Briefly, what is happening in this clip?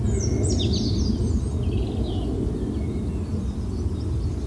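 Small birds singing in short, repeated high phrases that sweep downward, over a steady low rumble of background noise.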